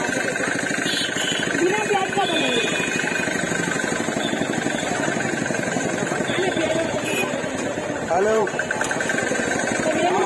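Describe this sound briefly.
Busy street-market background: several voices talking at once over a steady mechanical hum and hiss.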